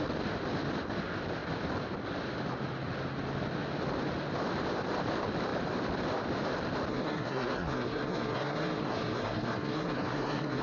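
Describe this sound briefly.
Car driving on a road.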